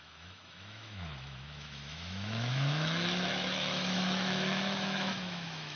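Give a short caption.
Off-road 4x4's engine revving hard as it drives through a deep mud pool.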